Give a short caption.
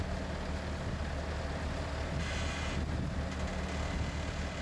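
Bobcat 753 skid-steer loader's engine idling steadily with a low hum.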